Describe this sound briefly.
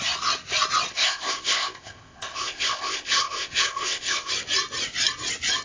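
Steel cleaver blade, forged from a tractor disc-plough disc, being sharpened on a whetstone.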